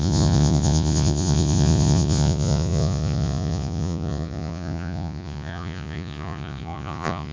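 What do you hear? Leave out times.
Modified 2005 Mustang idling with a thumping cam sound from aftermarket Hot Rod Cams camshafts, heard through an SLP Loudmouth exhaust.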